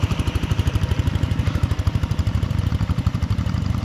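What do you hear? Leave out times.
Single-cylinder diesel engine of a two-wheel hand tractor running steadily under load while ploughing, with a fast even chug.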